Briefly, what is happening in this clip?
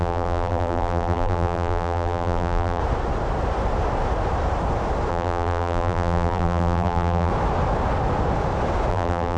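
Steady rumble and hiss of a car driving along a road, tyre and engine noise that stays even throughout.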